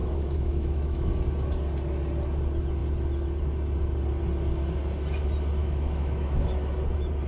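An engine running steadily: a constant low hum with a steady higher tone over it.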